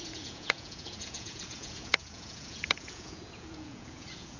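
Low, falling pigeon coos twice, one near the start and one late on, over high chirping of small birds. Three sharp clicks stand out as the loudest sounds.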